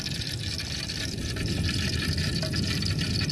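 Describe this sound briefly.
Flowing river water, a steady rush with a low rumble beneath it.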